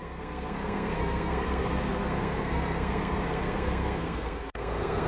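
Diesel engine of a Marcopolo G8 double-decker coach running steadily at low revs, a little louder from about a second in. A brief break near the end.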